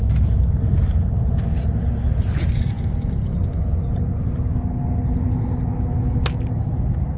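Wind rumbling on the microphone, with a faint steady hum underneath and one sharp click about six seconds in.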